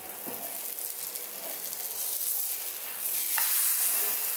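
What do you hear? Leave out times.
Pancake batter sizzling in oil in a non-stick frying pan, with a few light taps from a spatula.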